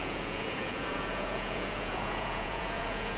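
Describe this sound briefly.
A regional electric multiple-unit train running slowly along a platform, making a steady, even running noise of wheels and drive.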